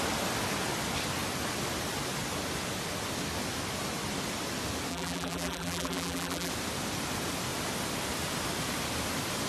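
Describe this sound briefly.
A mountain stream cascading over rocks beside the trail, a steady, even rush of water.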